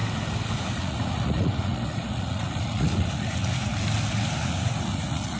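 Fountain jets splashing steadily into a large outdoor basin, an even rushing of water with a low steady rumble underneath. Faint voices come in briefly a couple of times.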